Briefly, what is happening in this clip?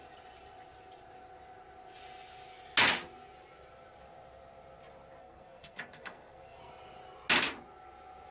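Rail-car chemical toilet flushing.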